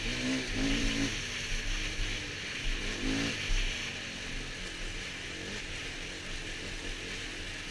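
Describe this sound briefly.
Dirt bike engine running under way, its pitch rising and falling repeatedly as the throttle is opened and closed.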